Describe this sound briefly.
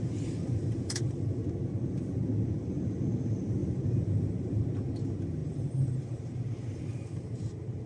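Iveco Stralis 570 XP truck on the move: its Cursor 13 straight-six diesel and the road noise make a steady low rumble, with a few short clicks scattered through.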